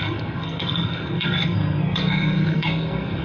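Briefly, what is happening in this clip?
A metal spoon clinking and scraping against ceramic bowls as cubes of set jelly are spooned and tipped from one dish into another: irregular sharp clinks.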